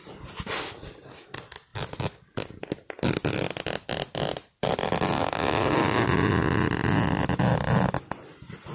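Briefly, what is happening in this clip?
Fingernails scratching and rubbing a flower-printed cloth close to the microphone, as ASMR scratching sounds.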